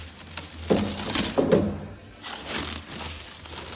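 Clear plastic shrink-wrap crinkling and tearing as it is pulled off a reel of electrical cable, in several irregular bursts.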